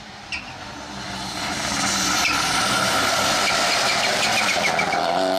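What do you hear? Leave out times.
Toyota GR Yaris rally car engine revving hard at speed. Its pitch climbs steeply and drops again at each gear change, over several passes.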